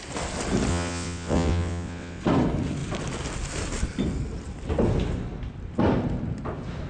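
Footsteps through dry leaf litter and brush on a slope, an uneven series of thumps roughly every half second to a second.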